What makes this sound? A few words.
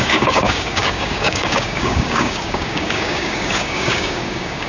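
footsteps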